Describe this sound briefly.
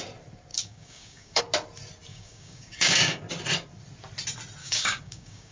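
Repeated metallic clanks and scrapes as the cast-iron lid rings of a wood cook stove are handled and set in place over a freshly lit fire. The strikes come irregularly.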